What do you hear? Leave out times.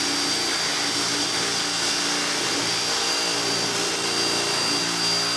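Chicago Electric electric sheet-metal shear cutting 20-gauge steel sheet.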